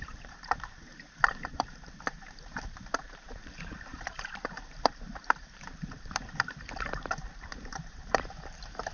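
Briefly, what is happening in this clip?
Underwater sound picked up by a submerged camera.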